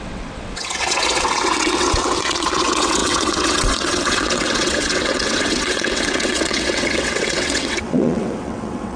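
Water pouring in a thin stream into a drinking glass, filling it. It starts about a second in and stops abruptly about eight seconds in.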